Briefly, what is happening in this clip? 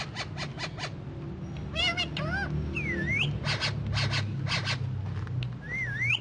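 Pet parakeets, an Indian ring-necked and an Alexandrine, calling in repeated bouts: fast trains of short chirps, rising-and-falling whistles and a few loud harsh calls.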